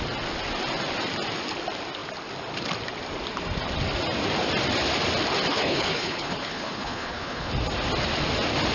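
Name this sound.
ocean waves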